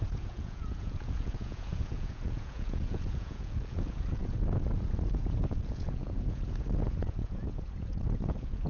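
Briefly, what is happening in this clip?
Wind buffeting the microphone, a loud low rumble, over small lake waves lapping at the shore.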